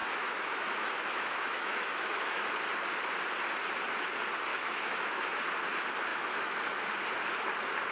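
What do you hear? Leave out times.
Theatre audience applauding steadily, the orchestra's last note dying away just as it begins.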